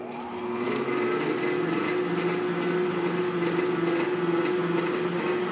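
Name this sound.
stand mixer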